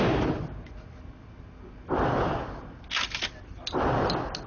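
12-gauge pump-action shotgun fired in an indoor range, each blast echoing off the walls: the tail of one shot at the start, then two more shots about two seconds in and near four seconds. Quick sharp clacks follow the shots as the pump is worked.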